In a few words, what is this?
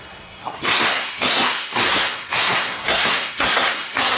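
nail gun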